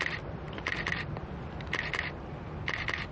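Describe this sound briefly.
Wheels of a slow-moving diesel locomotive train clicking over rail joints on a bridge.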